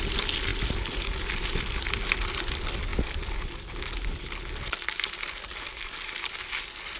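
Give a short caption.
Mountain bike tyres rolling and crackling over a dirt trail, with many small clicks and rattles from the bike.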